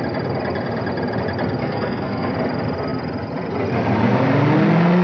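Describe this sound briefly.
Willys jeep engine running as the vehicle drives.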